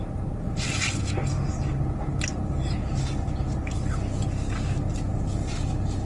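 Biting into and chewing a juicy slice of watermelon: several short, wet crunching bites and mouth noises over a steady low hum.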